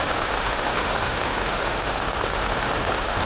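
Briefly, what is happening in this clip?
Steady rain falling and pattering on surfaces.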